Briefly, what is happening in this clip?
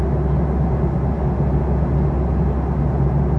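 Steady low rumble of a vehicle in motion, heard from inside.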